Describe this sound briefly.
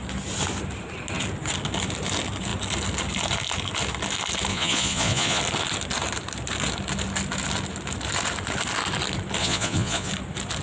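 Small red sticker packets being crinkled and torn open by hand.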